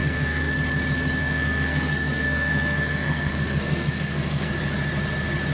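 Perkins diesel generator engine running steadily at about 1540 rpm, a constant low drone with a thin steady high-pitched tone above it.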